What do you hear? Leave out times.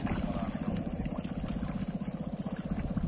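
Small boat engine running steadily, with a fast, even pulse, as the boat gets under way.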